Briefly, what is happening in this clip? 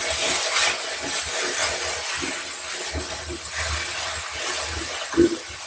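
Diced apple frying in ghee in a metal kadhai, sizzling steadily, while a silicone spatula stirs and scrapes the pieces around the pan in irregular strokes.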